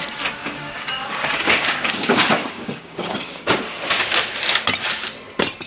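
Shiny ball Christmas ornaments being set one by one into a cardboard box of other ornaments: a string of sharp, irregular clinks and taps as they knock against each other, with rustling between.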